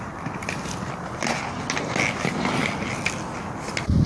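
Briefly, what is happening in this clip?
Inline skate wheels rolling and scraping on rough asphalt, with scattered sharp clacks of the skates striking the ground.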